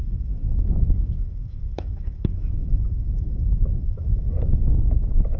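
Low, uneven rumble of wind buffeting an outdoor microphone, swelling and easing, with two sharp clicks a little over one and a half seconds in.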